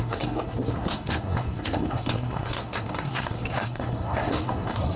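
Close-miked chewing and lip-smacking of two people eating pork steak and rice with their hands: a quick, irregular run of sharp mouth clicks.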